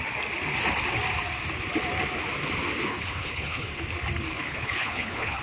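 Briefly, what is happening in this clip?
Sea surf washing on the shore: a steady rush of water noise, with faint distant voices.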